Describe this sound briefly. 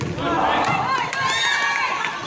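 Youth basketball game in a gym.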